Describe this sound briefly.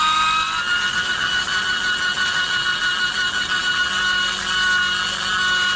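Electric drill starting up and spinning an 8 mm stainless steel rod while sandpaper is held against it to smooth the tapered rod.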